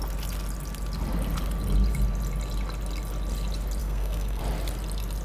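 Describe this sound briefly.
Water trickling and dripping steadily as the USB mini fish tank's pump circulates it back into the tank, over a steady low hum.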